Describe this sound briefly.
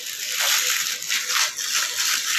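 Plastic wrapping crinkling and rustling as a firecracker box is unwrapped by hand.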